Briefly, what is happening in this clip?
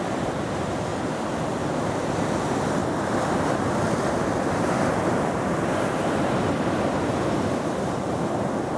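Ocean surf breaking and washing up a sandy beach.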